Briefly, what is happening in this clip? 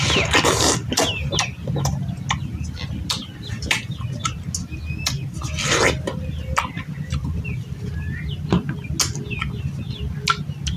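Close-up eating of watermelon: juicy bites and slurps several times, with many small wet chewing clicks between them. Faint bird chirps in the background over a steady low hum.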